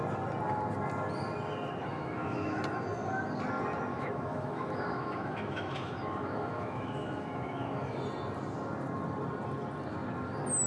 Soundscapes > Urban
Switzerland Bern church bells children birds
The church bells of Bern, with sounds of nearby children playing, birds singing, and occasional traffic. Recorded 26 April 2025 with Clippy EM272s.
bells, traffic, city, people, street, field-recording, children